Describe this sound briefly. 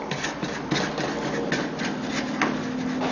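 Fingers rubbing and pressing riffle cloth down onto a dry washer's metal riffle tray to bed it into silicone. The strokes come as an irregular run of short scratchy rubs over a steady low hum.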